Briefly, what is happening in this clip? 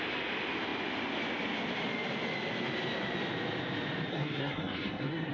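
An Antonov An-124's four Progress D-18T turbofan engines running.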